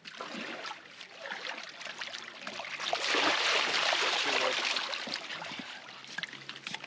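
Water splashing and sloshing as a large fish is brought to the bank and netted, loudest about three to four seconds in and easing off after.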